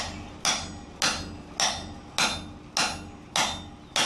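Hammer blows driving a steel drift into a hole in red-hot bar stock on an anvil, widening the punched hole. Eight evenly spaced strikes, a little under two a second, each with a short metallic ring.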